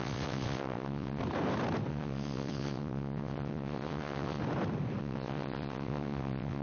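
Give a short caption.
Wind rushing over the microphone of a camera on a moving motorcycle, a loud steady rush with the bike's engine and road noise beneath it.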